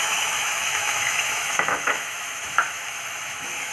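Chopped onion sizzling in hot mustard oil in a kadhai: a steady hiss that eases a little after about two seconds. A few light taps and scrapes come from a wooden spatula stirring it.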